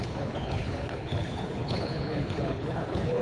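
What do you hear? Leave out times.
Indoor volleyball hall sounds: a volleyball thudding and bouncing on the court.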